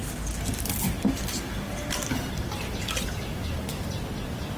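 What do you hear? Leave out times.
Water dripping and a few light clicks and knocks of a plastic dipper at a glazed clay water jar.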